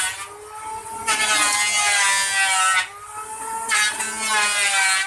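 Wood lathe spinning a turned wooden spindle as the wood is worked against it, giving a wavering, squealing whine in stretches of one to two seconds with short breaks between.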